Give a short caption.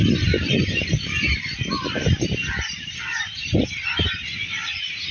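Dense evening chorus of many small birds chirping without a break.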